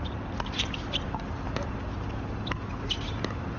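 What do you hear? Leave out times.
Pickleball paddles striking the hollow plastic ball in a doubles rally.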